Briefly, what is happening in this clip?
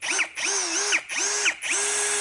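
Dekton DK-ID2140MKT brushless cordless drill driving a self-drilling screw into a steel block. It starts with about four short trigger pulses.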